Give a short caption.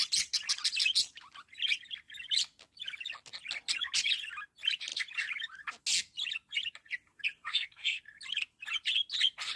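Budgerigars warbling and chattering: an unbroken stream of chirps, squeaks and clicks.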